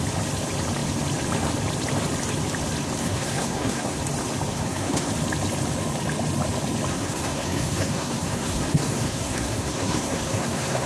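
Chicken curry bubbling and sizzling steadily in a pot of oil and broth on the stove, with a dense patter of tiny crackles.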